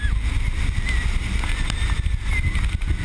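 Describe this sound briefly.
Wind buffeting the microphone over the low rumble of a wing coaster train running at speed. Riders scream again and again in long, held cries that rise and fall.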